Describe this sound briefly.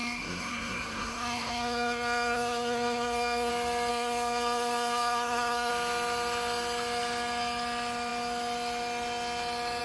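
Gantry CNC router on a test run: its motors whine in steady tones that shift pitch in steps as the machine changes moves.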